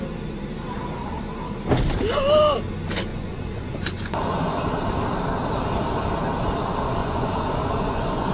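Car collision heard from inside a dashcam car: a sudden loud impact about two seconds in, followed by a brief rising-and-falling shout and two sharp knocks. After that comes steady engine and road noise.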